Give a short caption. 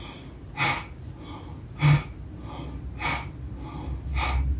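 A woman's forceful, rhythmic breaths through the nose in bhastrika (bellows breath), faint.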